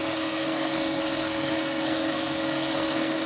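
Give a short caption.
Chinese mini lathe running at a steady speed with a constant hum and a high whine, while a small solid-carbide boring bar takes a cut inside a bore in 316 stainless steel.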